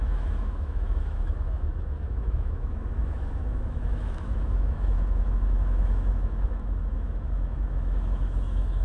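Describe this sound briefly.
Car interior noise while driving: a steady low rumble of engine and road.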